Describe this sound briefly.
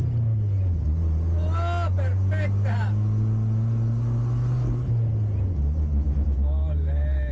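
1991 Jeep Wrangler engine heard from inside the cab, pulling through the gears on a freshly replaced manual gearbox.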